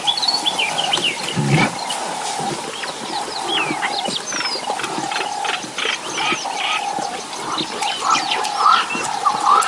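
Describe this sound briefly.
Wild birds chirping and calling.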